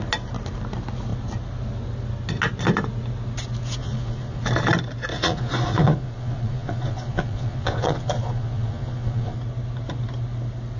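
Scattered light clicks and clatters, a few at a time, from a metal mesh terrarium lid and heat-lamp fitting being handled, with a steady low hum underneath.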